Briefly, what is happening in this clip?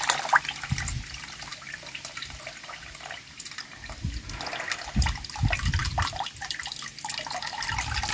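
Cloudy apple-vinegar liquid poured from a plastic bowl through a plastic mesh strainer into a plastic tub, splashing and trickling.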